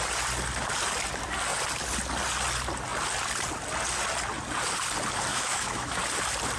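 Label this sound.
wading footsteps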